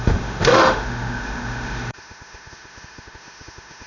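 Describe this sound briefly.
A compound bow being shot.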